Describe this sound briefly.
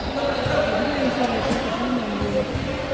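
A basketball bouncing with a few thuds on a hardwood court, echoing in a large gym, over indistinct voices of players and onlookers.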